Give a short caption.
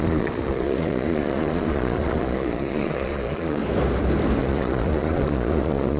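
Sea surf washing steadily against a rocky shore.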